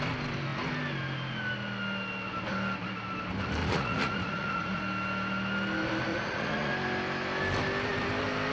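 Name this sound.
race car engine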